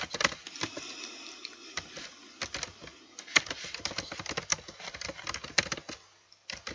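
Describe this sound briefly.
Typing on a computer keyboard.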